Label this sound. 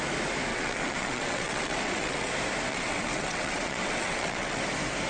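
metro train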